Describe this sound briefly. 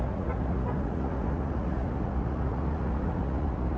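Steady wind and road rush on the microphone of a moving Honda Click scooter, with its engine running underneath. Heaviest in the low end and unbroken.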